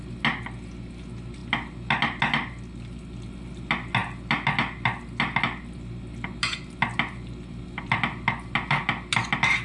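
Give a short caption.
Metal spoon clinking against a glass baking dish as cooked spaghetti is spread and pressed into it.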